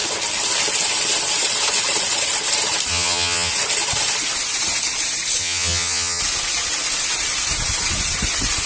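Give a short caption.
Steady rushing water noise that runs on without a break, with a few faint clinks or ticks over it.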